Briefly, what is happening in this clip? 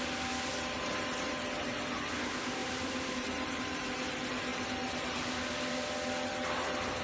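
Steady hum of factory machinery.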